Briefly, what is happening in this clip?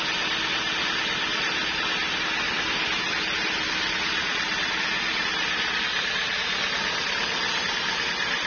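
Band sawmill running steadily, its motor and band blade giving a continuous even machine noise.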